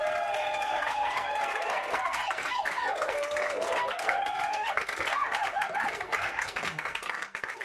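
Audience applauding and cheering, with many whoops over dense clapping. The applause thins and fades out near the end.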